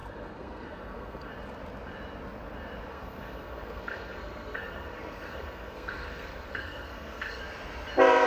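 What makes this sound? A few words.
train horn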